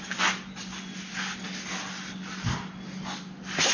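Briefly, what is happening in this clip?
Scattered small clicks and knocks of engine parts and tools being handled at a workbench, over a steady low hum.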